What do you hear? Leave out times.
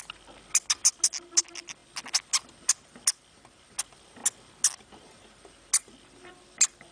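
Hamster making short, high-pitched squeaks and clicks in irregular flurries, some louder bursts bunched together and quieter gaps between them.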